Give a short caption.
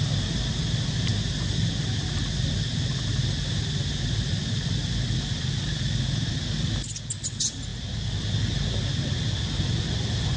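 Steady drone of insects with a low background rumble.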